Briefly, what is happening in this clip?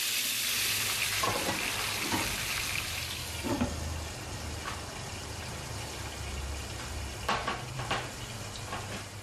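Pieces of pork belly with garlic and peppercorns sizzling in hot fat in a nonstick frying pan.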